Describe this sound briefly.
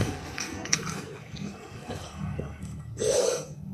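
A person eating raw fruit dipped in rujak sauce: faint wet chewing and mouth clicks.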